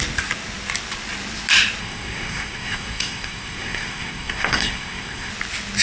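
Divination cards being drawn from the deck and laid down one at a time on a cloth mat: a few light, scattered clicks and taps of card on card. One sharp click comes just under two seconds in, and a cluster of clicks comes near the end.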